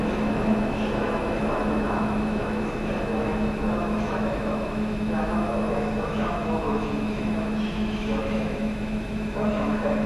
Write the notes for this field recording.
recorded on a platform of "summer station". local train idling. there is nobody on the platform to listen to the announcements about trains on different platforms. (roland -r07)